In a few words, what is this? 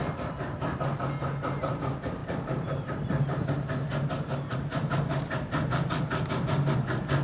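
steam locomotive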